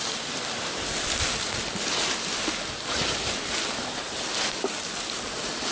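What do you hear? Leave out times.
Insects buzzing steadily in a summer meadow, with scattered small clicks and rustles throughout.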